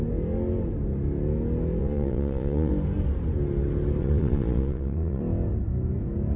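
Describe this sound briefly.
2020 BMW 430i's turbocharged four-cylinder engine being revved repeatedly, the note climbing, holding high and dropping back several times.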